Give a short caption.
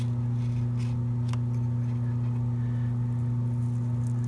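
A steady low hum.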